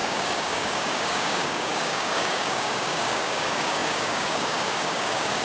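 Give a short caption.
Whitewater of a river rapid rushing loudly and steadily.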